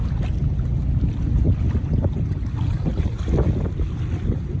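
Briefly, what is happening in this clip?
Narrowboat engine running with a steady low rumble while wind gusts buffet the microphone.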